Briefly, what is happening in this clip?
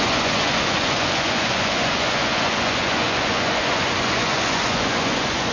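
Steady rushing noise with no clear pitch or rhythm, changing in level and character abruptly several times.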